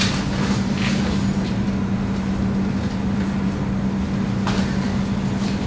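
Steady low hum and rumble of room tone. A few brief soft brushing sounds come from bare feet moving on the wooden studio floor.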